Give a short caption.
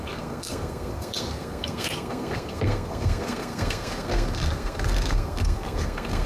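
A person chewing food close to the microphone, with soft wet mouth smacks and small clicks at an irregular pace.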